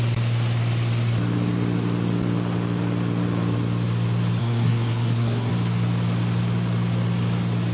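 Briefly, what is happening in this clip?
Piston engine and propeller of a small high-wing light aircraft droning steadily in cruise, heard from inside the cabin.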